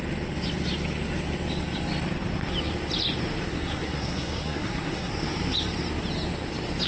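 Birds chirping in a few short, high calls, about two and a half, five and a half and six and a half seconds in, over a steady low background hum.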